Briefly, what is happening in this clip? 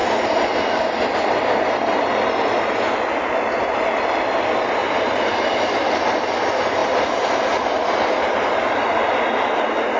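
Freight train wagons rolling past: a steady, loud roar of steel wheels on rail.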